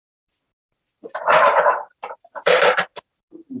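A man sniffing sharply twice, taking in the smell of the cooking: a longer breath about one and a half seconds in and a shorter one near three seconds.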